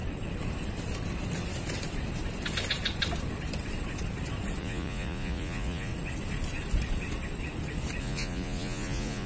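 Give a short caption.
Steady high-pitched drone of insects.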